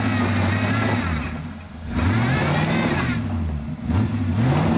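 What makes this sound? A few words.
jeep engine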